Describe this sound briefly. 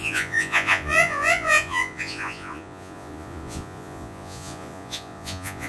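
Indian ringneck parakeet clicking sharply in two runs, with a burst of warbling whistled notes early on.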